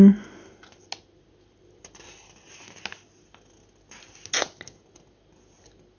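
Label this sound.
paper rustling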